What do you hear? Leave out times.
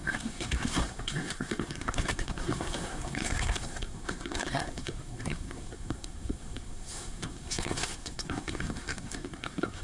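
Close-miked ASMR mouth sounds of inaudible whispering: a dense run of small wet clicks and crackles, with no words that can be made out.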